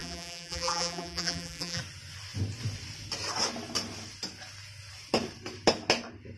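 A spatula scraping and knocking against a metal kadhai while chopped onions fry and sizzle in oil, being stirred to brown. The stirring and sizzle cut off abruptly near the end.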